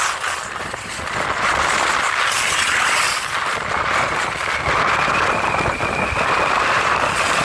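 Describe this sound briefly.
Skis scraping and hissing over firm snow during a downhill run, the hiss swelling and fading with each turn, mixed with wind rushing over the microphone.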